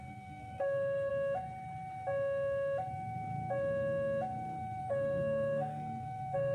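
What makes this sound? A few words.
level crossing alarm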